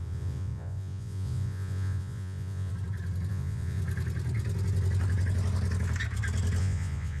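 Subaru Legacy's boxer engine running with a knock, starved of lubrication because its crankcase holds thick water instead of engine oil. Near the end the revs climb.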